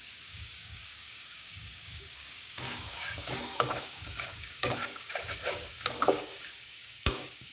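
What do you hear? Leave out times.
Metal spatula scraping and knocking against the pan as chicken pieces with chili are stir-fried, over the sizzle of the food frying.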